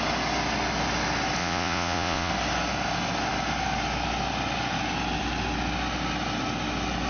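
Massey Ferguson 385 tractor's four-cylinder diesel engine running steadily under load, pulling a cultivator and plank leveller through the soil.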